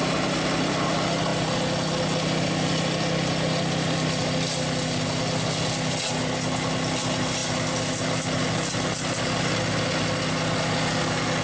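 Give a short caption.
ATV-mounted RAMMY flail mower running.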